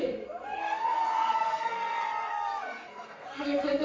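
A voice holding one long, high, steady note for about two and a half seconds, sliding up into it at the start, over faint crowd chatter.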